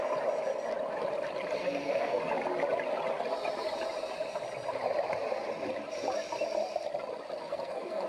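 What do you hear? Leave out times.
Steady rushing, muffled water noise of an underwater recording, with no clear single events.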